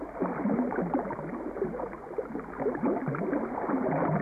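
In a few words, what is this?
stream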